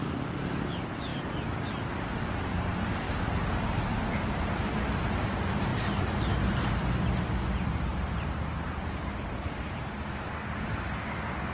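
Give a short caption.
A fire truck's engine running amid passing road traffic.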